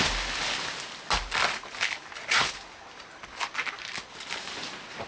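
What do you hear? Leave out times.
A series of irregular knocks and rustles, about a dozen in all.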